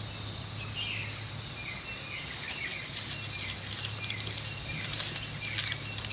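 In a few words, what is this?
bird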